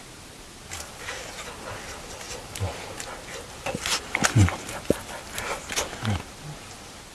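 A person making three short, low grunts that fall in pitch, mixed with crackling clicks and rustling.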